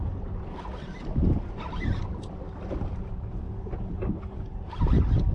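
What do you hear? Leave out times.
Wind buffeting the microphone, with water slapping and washing against a small boat's hull, in uneven gusts and a few short sharp splashes.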